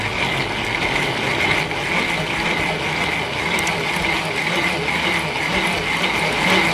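Tupperware Speed Chef hand-cranked mixer whisking eggs: a steady whirring of the spinning blades and gears with the beaten eggs sloshing inside the plastic bowl, breaking off for a moment near the end.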